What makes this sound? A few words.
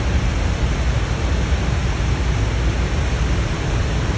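ambient noise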